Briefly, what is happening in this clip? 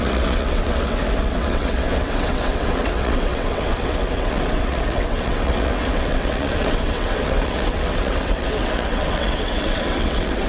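Freight train cars rolling past at close range.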